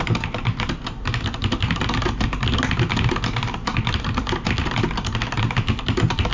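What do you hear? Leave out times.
Fast touch typing on a Cherry G80-11900 mechanical keyboard with vintage Cherry MX Black linear switches and GMK keycaps: a dense, continuous clatter of keystrokes, broken by a few brief pauses.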